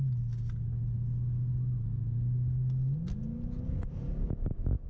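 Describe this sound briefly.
Lexus GS400's V8 running through a muffler-delete exhaust while the car is driven, over steady low rumble.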